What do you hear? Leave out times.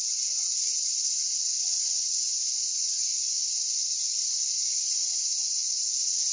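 Steady, loud chorus of cicadas: an unbroken high, shrill hiss.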